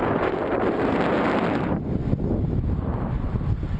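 Wind buffeting the microphone of a camera on a moving road bike: a loud, steady rushing noise that eases a little about two seconds in.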